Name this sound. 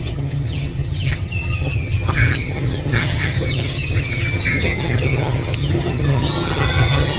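chicken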